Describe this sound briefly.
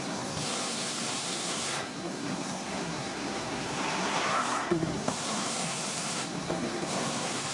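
An Airflex Storm portable carpet-cleaning extraction machine runs steadily while its wand works the carpet.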